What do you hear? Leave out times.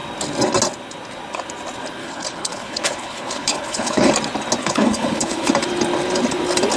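Crab-boat deck machinery under load.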